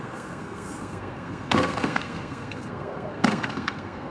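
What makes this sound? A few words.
fireworks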